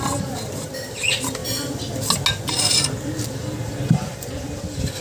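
Metal clinks and scrapes from a Hyundai Getz steering rack being handled, its steel rack bar knocking against the rack housing. Sharper clinks come about two seconds in and again about three and a half seconds in.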